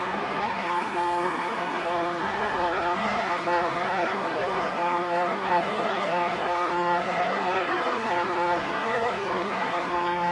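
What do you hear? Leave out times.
Screw pile rig running steadily under load while it drives a spun concrete pile: a continuous engine-and-hydraulic drone with several steady whining tones, with no change in pace. The power head is pressing the pile down slowly.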